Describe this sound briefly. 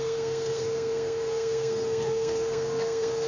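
A steady, unchanging high hum on one pure pitch, like an electrical whine, with a few faint clinks of thin steel strips being stacked by hand.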